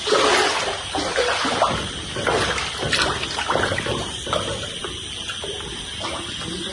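Floodwater sloshing and splashing as someone wades through it, in uneven strokes about every half second.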